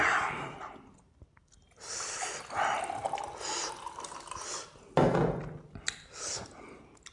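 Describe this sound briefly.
Close-miked eating by hand: wet open-mouth chewing of rice, lip smacks and sucking on food-covered fingers, with breathing between mouthfuls. The sounds come in irregular bursts with short pauses.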